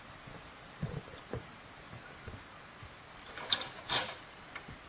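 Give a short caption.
Insects in the forest keep up a steady, thin, high drone.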